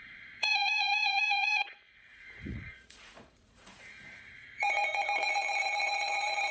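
Weather radio alert alarms. One radio gives a loud warbling alarm that steps between two pitches for about a second. About four and a half seconds in, several radios' alarm tones start at once, a steady overlapping mix of beeps at different pitches, with a few low handling thumps before it.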